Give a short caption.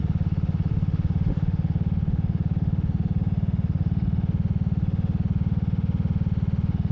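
Motorcycle engine running steadily under way, with a fast, even firing pulse.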